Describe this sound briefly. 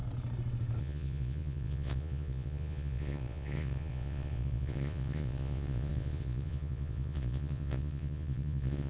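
ATV engine running as the quad is ridden over a rocky wooded trail. It is heard from the rider's seat, with the revs rising and falling several times as the throttle is worked.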